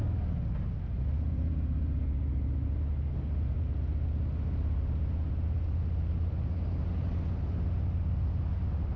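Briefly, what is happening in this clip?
Motorcycle engine running while riding at street speed, a steady low drone with road and wind noise.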